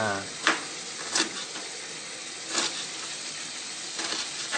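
A knife slicing shallots thinly on a chopping board, about five separate sharp cuts spread a second or so apart, over the steady sizzle of chili-and-spice paste frying in oil in the pan.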